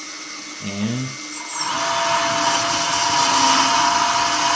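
The Lesu SK500 LC RC excavator's electric track motor and final-drive gears start up about two seconds in and run steadily with a whirring whine, turning the track. It is a little bit loud in reverse: the motor's torque pushes it out against the housing, which a cardboard standoff gasket and lithium grease now keep it off.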